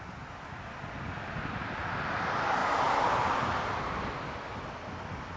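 Jet engine noise of a Boeing 787-9 at takeoff thrust on its takeoff roll, a rushing sound that swells to its loudest about two and a half seconds in and then eases a little, with low wind rumble on the microphone underneath.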